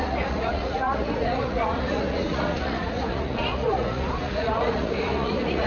Aarau, Tuchlaube, Evening - Tuchlaube
In front of the Theater of Aarau called Tuchlaube, people chatting in the café.